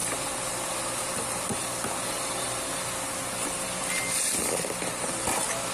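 Steady mechanical hum in the background, with a few light clicks and a short rustle of handling about four and a half seconds in.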